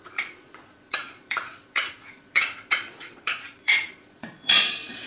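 Metal spoon clinking against a small glass cup, knocking white sugar out into a stainless steel mixing bowl: a run of sharp clinks, two or three a second, the loudest about four and a half seconds in with a brief ring.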